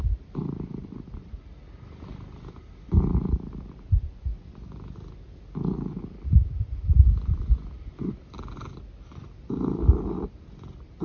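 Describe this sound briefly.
Ragdoll cat purring loudly while being massaged.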